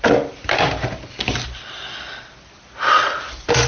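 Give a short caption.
Angstrom Aosu GTS2 M magnetic 4x4 speedcube having its layers turned quickly by hand: dense runs of plastic clicks and clacks.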